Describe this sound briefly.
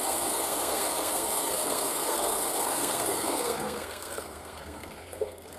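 Western-style toilet with a wall-pipe flush valve being flushed: a few clicks from the flush handle.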